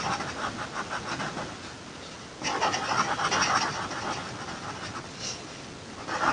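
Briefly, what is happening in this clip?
Coloured pencil shading on the paper of a colouring book: faint, scratchy back-and-forth strokes.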